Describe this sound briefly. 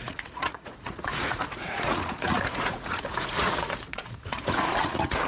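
Empty aluminium drink cans and plastic bottles clattering and crinkling as they are tipped and tossed by hand out of a cardboard box into a woven bulk bag: an irregular, near-continuous run of tinny knocks and crackles with brief pauses.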